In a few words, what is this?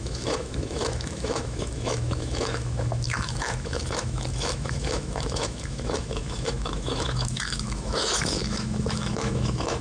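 chewing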